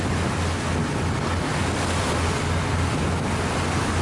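Wind buffeting the microphone on the deck of a moving cruise boat, with a steady rush of water and a low, uneven rumble.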